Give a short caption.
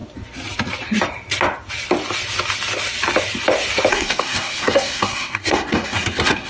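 A metal spoon scraping and knocking against a plastic bowl while stirring buttery biscuit crumbs and melted chocolate together.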